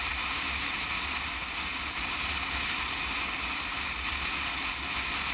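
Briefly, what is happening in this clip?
Sport motorcycle cruising at a steady highway speed: constant wind rush over the microphone with low buffeting, mixed with engine and tyre noise.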